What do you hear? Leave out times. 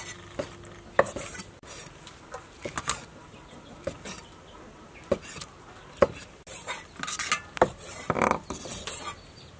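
Cleavers chopping cooked pork and intestine on wooden chopping blocks: irregular sharp knocks throughout.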